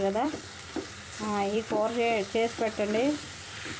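Amaranth (thotakura) leaves sizzling in an aluminium kadai while a wooden spatula stirs them, with a voice speaking over it in two stretches.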